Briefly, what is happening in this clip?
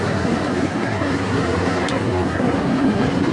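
Jet ski engine running steadily at an even pitch, with water and wind noise over it.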